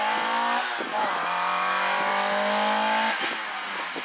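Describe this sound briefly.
Opel Astra GSi rally car's engine revving hard, its pitch climbing and dropping again and again through gear changes and braking.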